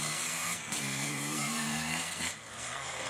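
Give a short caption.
Vintage enduro motorcycle's engine running hard as the bike accelerates along a dirt course and up a climb.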